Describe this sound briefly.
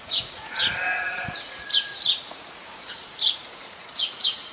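Small bird chirping over and over in short, high chirps that fall in pitch, often in quick pairs.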